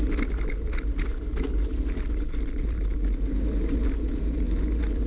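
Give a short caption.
Mountain bike rolling down a gravel fire trail, recorded on a bike-mounted or helmet camera: a loud, steady rumble of wind and tyre noise on the microphone, with frequent small rattles and clicks from the bike jolting over stones.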